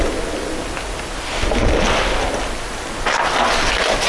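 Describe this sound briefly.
Footsteps crunching and shuffling over debris on the floor of a derelict building, with scattered sharp clicks and knocks and faint, indistinct voices.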